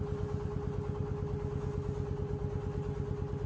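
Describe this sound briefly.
Boat engine running steadily.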